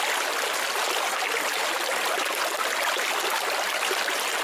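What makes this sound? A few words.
stream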